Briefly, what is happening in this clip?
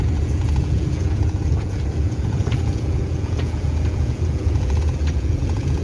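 Car driving on a rough dirt road, heard from inside the cabin: a steady low rumble of engine and tyres, with a few light ticks and rattles.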